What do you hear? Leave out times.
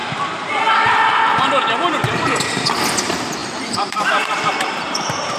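Indoor futsal play: players shouting and calling to each other across an echoing sports hall, with the ball being kicked and bouncing on the court floor.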